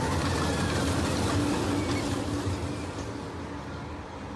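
Slinky Dog Dash steel roller coaster train running past on its track. The rolling rumble grows louder about a second in and then fades as the train moves away.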